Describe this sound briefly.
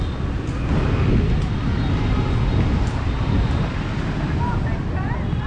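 Outdoor city ambience.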